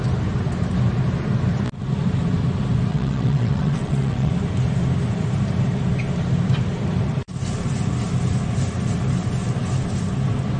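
A steady low rumble, cut off briefly twice, about two seconds and seven and a half seconds in.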